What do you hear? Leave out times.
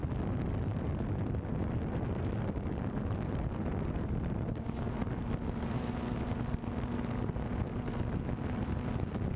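Quadcopter drone's motors and propellers buzzing steadily, heard from the drone's own onboard camera, with wind rushing on the microphone.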